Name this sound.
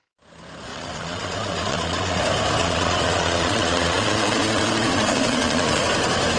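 monster truck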